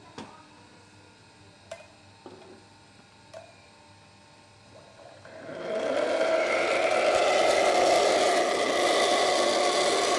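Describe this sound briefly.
Espresso machine steam wand heating chocolate in a stainless steel pitcher.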